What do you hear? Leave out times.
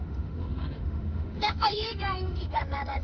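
A girl's high voice talking and exclaiming over the steady low rumble of a car cabin on the road.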